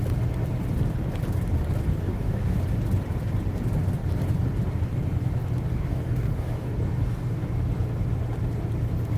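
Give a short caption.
Semi-truck's diesel engine running steadily at crawling speed, heard from inside the cab, with tyre noise on a gravel road.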